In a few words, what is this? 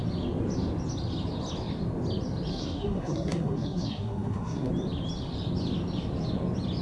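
birds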